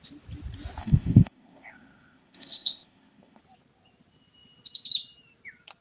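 Small birds calling faintly: two short bursts of rapid high chirps about two seconds apart, with thin downward-sliding whistles between them. Before that, a low rumble swells and cuts off abruptly about a second in.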